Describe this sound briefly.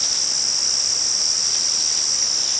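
Steady, high-pitched chorus of night insects trilling without a break.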